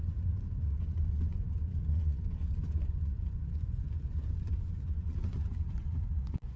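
Steady low rumble of a car moving slowly, heard from inside the cabin: engine and road noise with no sharp events.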